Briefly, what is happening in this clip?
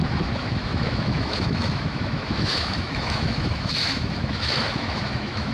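Wind buffeting the microphone over the steady rush of water along the hull of a Microtoner 19 sailboat under sail.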